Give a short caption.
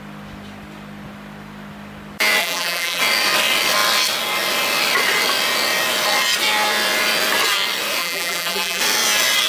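A thickness planer planing a wooden board, a loud, steady noise of the cutter head shaving wood.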